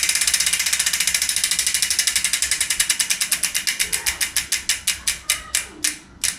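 Bicycle freewheel hub ticking as the wheel coasts and spins down, the pawl clicks slowing steadily from about ten a second to a few a second before stopping near the end.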